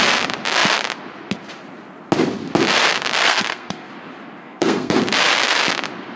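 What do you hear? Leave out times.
A 100-shot, 1.5-inch fireworks cake firing shot after shot.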